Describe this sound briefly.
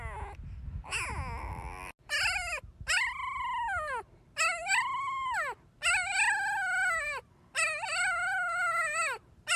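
A dog howling and whining in a long run of drawn-out calls, each sliding down in pitch or rising and falling, with short breaks between them.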